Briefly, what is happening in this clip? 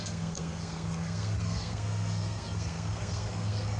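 A steady low hum, with faint bird chirps over it.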